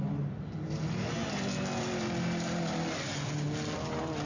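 Autocross car engine running at high revs on a dirt track, its pitch wavering as the driver works the throttle. Loose dirt and gravel hiss from the tyres as the car slides through a corner.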